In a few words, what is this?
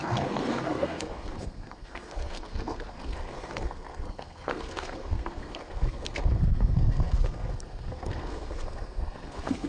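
paddle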